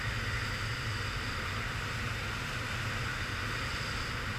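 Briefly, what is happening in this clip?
Wind rushing over the microphone during a paraglider flight.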